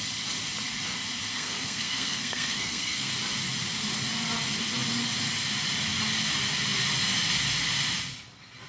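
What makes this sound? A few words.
steam locomotive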